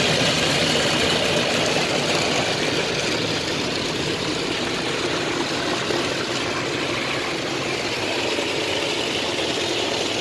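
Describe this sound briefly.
Automatic car wash heard from inside the car's cabin: a steady rush of water and foam spraying over the windscreen and bodywork.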